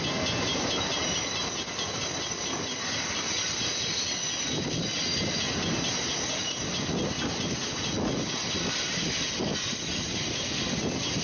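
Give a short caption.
Freight train's autorack cars rolling past, their steel wheels making a steady rumble and clatter, with a continuous high-pitched squeal from the wheels on the rails.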